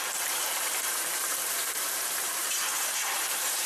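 Batter-coated chicken strips sizzling in hot oil in a frying pan: a steady hiss that swells briefly twice near the end.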